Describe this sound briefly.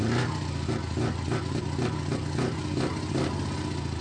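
Scania 164 580's V8 diesel running, heard close to its tailpipe.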